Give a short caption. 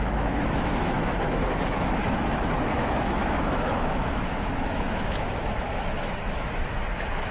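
Road traffic passing close by: a steady low rumble.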